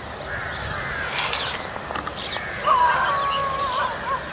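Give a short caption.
Birds calling and chirping, with many short scattered calls, over a steady high-pitched hum and a low rumble.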